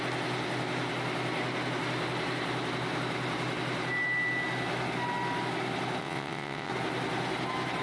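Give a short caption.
A steady mechanical hum, like a motor or engine running.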